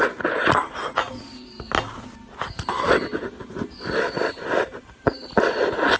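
Handheld camera being handled and moved about at close range: several sharp knocks and muffled rustling.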